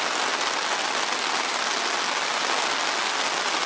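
A river in flood rushing past, a steady even hiss of fast-flowing water.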